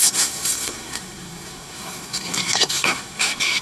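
Hands tearing and pressing strips of masking tape onto a plastic 2-liter soda bottle: quiet scattered crackles and taps, a few near the start and a cluster near the end.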